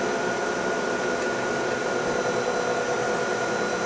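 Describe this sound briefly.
1989 YCM Supermax TC-2 CNC lathe running an automatic cycle: its spindle and drive give a steady whine of several tones over a mechanical hum, the tones drifting slightly in pitch as the spindle speed changes.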